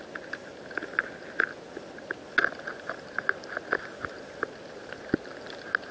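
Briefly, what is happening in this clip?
Shallow seawater recorded underwater through a camera's waterproof housing: a faint steady hiss with irregular sharp clicks and crackles, busier in stretches, a few standing out louder.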